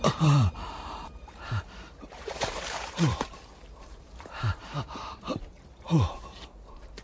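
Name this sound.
man gasping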